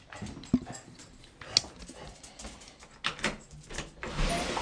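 Footsteps and scattered clicks on a wooden floor, then a front door's knob turned and the door pulled open, with a longer rushing scrape in the last second or so as it swings.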